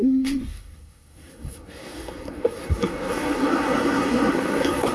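Bedside white-noise sound machine switched on: a short two-note descending beep as its button is pressed, then its steady hiss fading in over a couple of seconds and running on. A few small clicks sound over it, the sharpest about four and a half seconds in.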